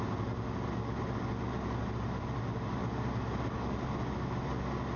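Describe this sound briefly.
Grumman Ag-Cat crop-duster's engine running steadily: a loud, continuous drone with a strong low hum.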